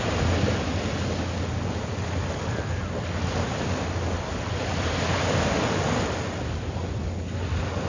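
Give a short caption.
Small sea waves breaking and washing up onto a sandy shore.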